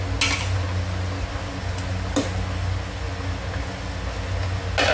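Metal spoon knocking against the side of an aluminium cooking pot three times while stirring a curry, over a steady low hum.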